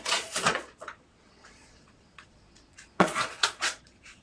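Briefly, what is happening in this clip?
Trading cards and their packaging being handled on a tabletop, in about five short rustling, clattering bursts with quiet gaps between them.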